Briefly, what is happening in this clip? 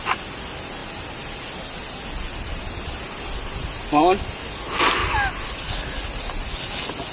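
Steady high-pitched chorus of field insects trilling without pause, a weaker pulsing trill beneath the main one.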